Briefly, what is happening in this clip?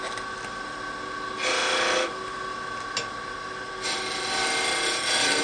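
Wood lathe running with a steady motor hum while a spindle tenon is sized: about five short rasping passes as the tool and the sizing jig rub against the spinning wood.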